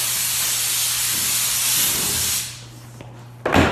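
A loud, steady hiss of rushing noise that fades out a little past halfway, followed by a single sharp knock near the end.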